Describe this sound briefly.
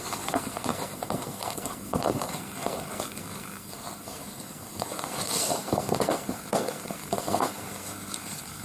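Hands handling felt and paper craft materials close to the microphone.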